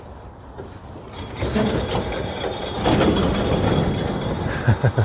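A Cushman Titan electric shop truck being rolled off a trailer with its motor not running, giving a rough scraping and rubbing noise that builds after a second and a half. Three short, sharp creaks come close together about four and a half seconds in.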